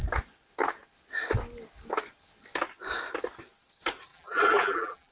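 A cricket chirping in a steady rapid train, about five chirps a second, that stops near the end. Footsteps on a stone-paved path make irregular thumps and scuffs underneath.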